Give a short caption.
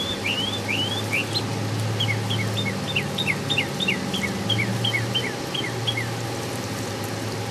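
Kenmore window air conditioner running steadily, with small birds chirping repeatedly over it.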